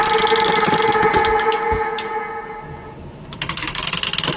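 Rapid mechanical clicking and ratcheting of a small wind-up tin soldier toy's clockwork. The clicking runs for about two seconds, stops, and resumes near the end.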